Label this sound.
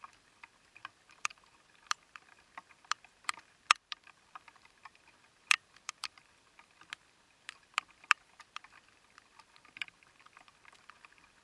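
rain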